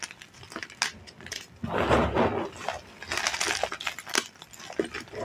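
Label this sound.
gym chalk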